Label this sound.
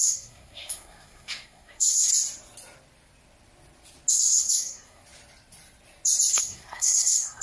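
parrot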